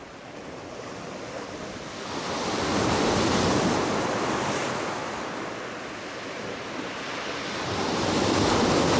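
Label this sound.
waves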